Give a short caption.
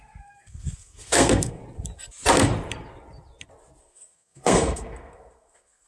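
Large wooden mallet striking timber joinery.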